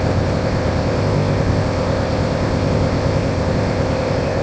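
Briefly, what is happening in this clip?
Cessna 182G Skylane's Continental O-470 six-cylinder engine and propeller running steadily in flight, heard inside the cockpit as an even, unchanging drone.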